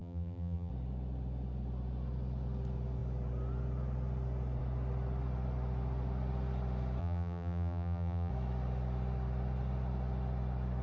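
Red compact tractor's diesel engine running steadily under work, growing louder over the first few seconds as the tractor comes up close.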